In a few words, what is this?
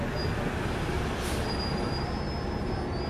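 bus engine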